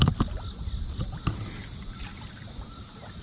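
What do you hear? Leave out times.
Kayak paddling on a slow river: paddle blades dipping and splashing, water trickling off them. A few sharp knocks stand out.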